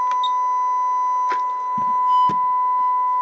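Steady 1 kHz audio test tone, the signal driving a CB radio's AM carrier to 100% modulation. It cuts off suddenly at the end, with a few faint clicks and light knocks over it.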